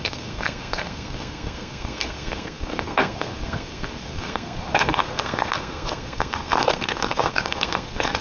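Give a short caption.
Foil Pokémon booster pack wrapper crinkling and tearing open in the hands, with cards being handled.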